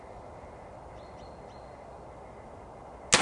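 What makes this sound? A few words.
rifle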